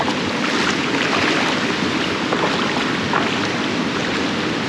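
Surf washing and splashing around pier pilings in shallow water, with wind buffeting the microphone.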